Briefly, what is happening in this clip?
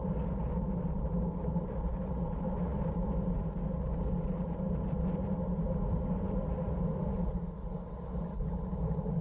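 Wind rushing over an action camera's microphone with tyre rumble on tarmac during a fast downhill road descent: a loud, steady low rumble that dips slightly a couple of times.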